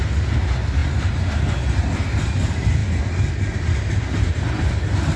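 Freight train's cars, bulkhead flatcars loaded with lumber, rolling past close by: a steady, loud rumble of steel wheels on the rails.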